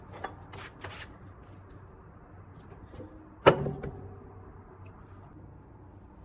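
Dough and a metal mixing bowl being handled by hand: a few soft taps and rustles, then about midway one sharp knock of the metal bowl that rings briefly.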